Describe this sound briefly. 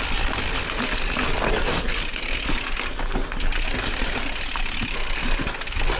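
Specialized Status 140 mountain bike ridden along a dirt singletrack trail: continuous tyre noise with frequent rattles and clicks from the chain and frame, over a steady rumble of wind on the microphone.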